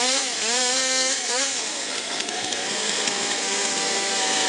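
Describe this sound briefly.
Two-stroke gasoline chainsaw carving into a log, its engine pitch rising and falling over and over as the throttle is worked and the chain bites into the wood.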